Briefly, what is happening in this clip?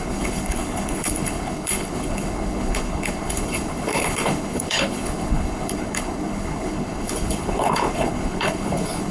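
Small metal clicks and ticks of a screwdriver turning tiny screws into the side plate of a Daiwa Seiko Coronet 5 direct-drive reel, with the reel handled in gloved hands. Sharper clicks and knocks come in small clusters a few times.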